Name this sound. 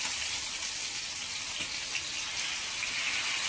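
frying fish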